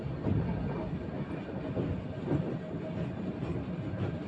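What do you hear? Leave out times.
Nilgiri Mountain Railway metre-gauge passenger coach rolling along the track, heard from the coach: a steady rumble with irregular sharp clacks of the wheels over the rail joints.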